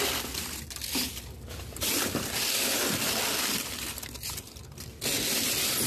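Dry leaves rustling and crunching as they are scooped and handled, in several bursts with short pauses between.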